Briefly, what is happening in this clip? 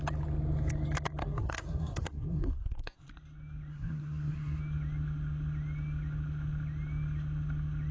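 Fire engine tanker driving, heard inside the cab.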